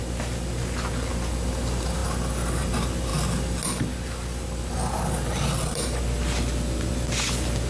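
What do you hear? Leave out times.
Large shears cutting along a pencil line in a pattern sheet, with several sharp snips as the blades close.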